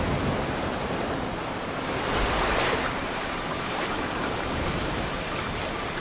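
Ocean surf washing onto a sandy beach, a steady hiss of breaking waves that swells louder about two and a half seconds in.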